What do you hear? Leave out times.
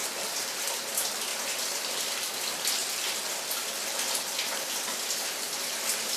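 Steady rain falling, an even hiss dotted with many small ticks of single drops, starting abruptly.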